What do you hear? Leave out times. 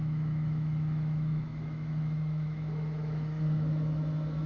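Benchman VMC 5000 CNC mill's spindle running at a steady pitch while an end mill cuts a nylon bushing.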